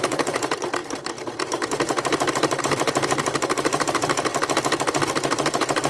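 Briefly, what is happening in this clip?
Electric sewing machine running at speed, stitching a coil of fabric-wrapped rope into a bowl base.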